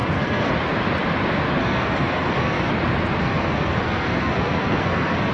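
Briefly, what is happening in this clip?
Wind buffeting the microphone.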